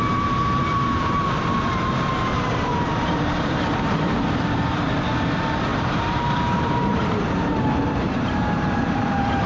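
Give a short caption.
John Deere 6155R tractor's six-cylinder diesel running steadily while the tractor pushes snow with a front-mounted plow: a dense, even rumble with a high whine that slowly rises and falls in pitch.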